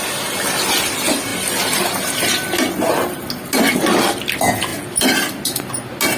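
Water poured from a steel bowl into chicken masala in an aluminium pot, then a steel slotted ladle stirring the liquid and knocking against the pot's rim and sides several times.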